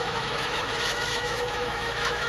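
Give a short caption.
Several ECO MINI class electric RC racing boats running at speed together, giving a steady whine of several pitches at once.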